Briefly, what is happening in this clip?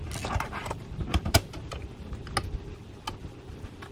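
Small screws being undone from a CCTV DVR recorder's sheet-metal case and set down on a table: scattered light metal clicks, taps and scrapes.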